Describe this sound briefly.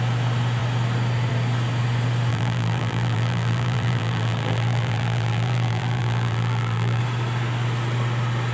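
Steady fan hum.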